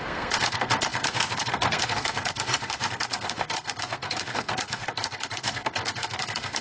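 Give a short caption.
A 1969 Hermes Rocket manual portable typewriter being typed on at speed: a fast, uneven run of sharp key clacks as the typebars strike the platen, with a few brief pauses and some louder single strokes.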